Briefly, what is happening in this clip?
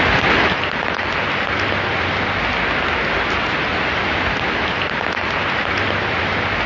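Steady rain falling.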